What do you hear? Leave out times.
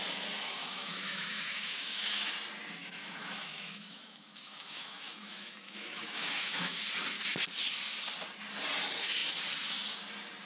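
Charcoal scratching and rubbing on canvas.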